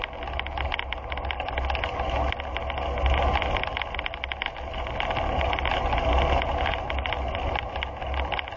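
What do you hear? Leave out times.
Steady wind buffeting and rolling rumble from a camera travelling along a paved path.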